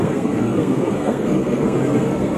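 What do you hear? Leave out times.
Steady road and engine noise of a moving vehicle, with wind buffeting the microphone.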